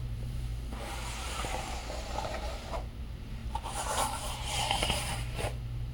Sound effects > Human sounds and actions
Brushing Hair
Brushing through tangled hair recorded on my phone microphone the OnePlus 12R
hair, brushing, tangle, brush, brushing-hair